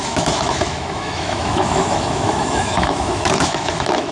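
Aerial fireworks going off: two or three sharp bangs at the start, then a lull, and a rapid cluster of cracks from about three seconds in.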